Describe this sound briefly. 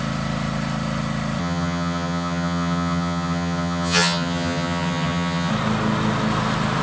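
John Deere X320 riding lawn mower's engine running steadily as the mower is driven over gravel.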